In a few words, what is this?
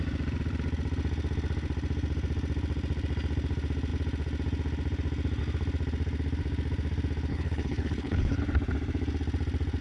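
ATV engine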